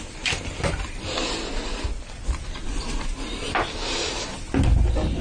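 Handling and walking noise as a bowl is picked up and carried: a few soft clicks and knocks, faint breaths every couple of seconds, and a louder thump near the end.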